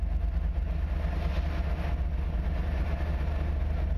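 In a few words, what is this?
freight train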